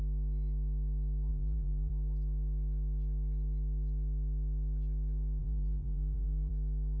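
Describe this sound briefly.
Steady electrical mains hum on the audio track: a constant low buzz with a stack of evenly spaced overtones, unchanging throughout.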